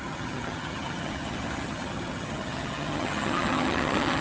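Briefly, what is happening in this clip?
Diesel engines of a JCB backhoe loader and an Eicher tipper truck running steadily during loading.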